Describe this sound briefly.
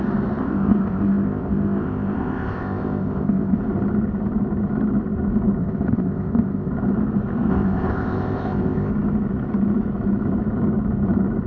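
Steady low hum and road noise of riding a bicycle, picked up by a bike-mounted camera.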